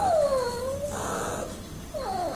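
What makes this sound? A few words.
dog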